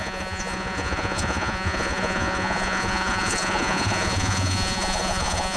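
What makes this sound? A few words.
vehicle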